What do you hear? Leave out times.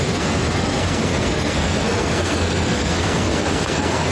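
Steady rush of water spraying and splashing down from a water-play climbing structure, with a low hum underneath.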